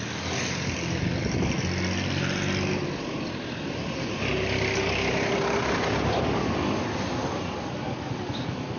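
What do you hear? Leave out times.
Street traffic passing close by.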